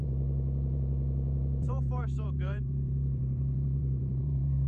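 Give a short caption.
Infiniti G35's V6 engine cold-started.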